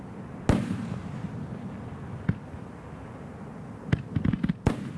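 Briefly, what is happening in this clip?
A 25-shot 3-inch fireworks cake firing.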